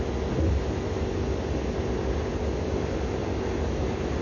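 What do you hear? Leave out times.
Cabin noise inside a 1999 Honda Z Turbo at a steady highway cruise: the 660 cc turbocharged three-cylinder engine drones at an even pitch under road and wind noise.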